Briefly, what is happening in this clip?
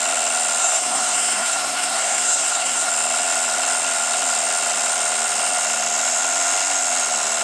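Nitro two-stroke glow engine of a Tamiya TGX 1/8 RC car running steadily with a high-pitched buzz.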